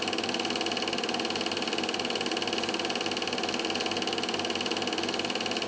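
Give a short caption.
Film projector running: a steady mechanical whir and hum that never changes.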